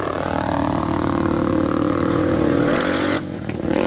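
TGB Outback 425 ATV engine with an MRP aftermarket exhaust accelerating away, its pitch climbing steadily for about three seconds. The engine sound then drops off sharply as the quad pulls into the distance.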